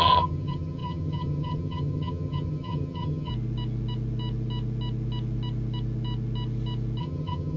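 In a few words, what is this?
CB radio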